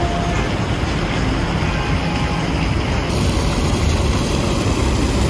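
Steady open-air rumble heaviest in the low end, like wind and distant city traffic. About halfway through, a brighter hiss of moving pool water joins in.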